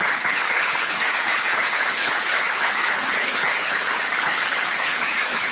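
Audience applauding, breaking out all at once and keeping up steadily.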